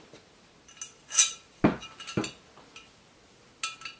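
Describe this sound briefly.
Square steel profile tubes clinking and knocking as they are handled and slid together on a wooden bench. The strikes are sharp and scattered.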